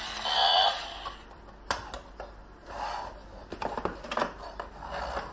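A short burst of a toy cow's recorded moo just under a second in, then handling noise as the hard plastic toy cow is turned over and stood in its cardboard box: rubbing and scraping with scattered clicks and knocks, the sharpest about four and a half seconds in.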